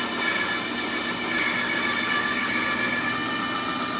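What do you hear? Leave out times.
A 12-inch, 1 HP band saw runs with a steady hum.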